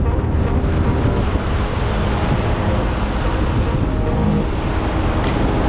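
Vehicle driving at speed on a wet highway: a steady rush of wind over the microphone with road and tyre noise underneath.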